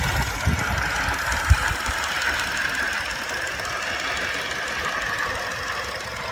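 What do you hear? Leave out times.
Live steam model locomotive running on garden railway track.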